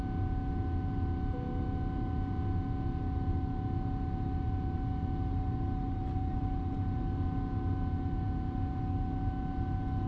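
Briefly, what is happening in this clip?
Steady drone of a jet airliner heard from inside the cabin.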